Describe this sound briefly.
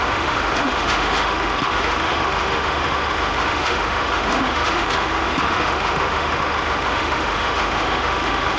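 A small motor running steadily with a constant hum.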